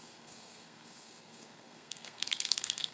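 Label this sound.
spray can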